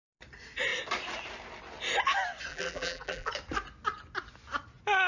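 A person laughing in repeated breathy bursts, starting about half a second in, with a loud high-pitched call near the end.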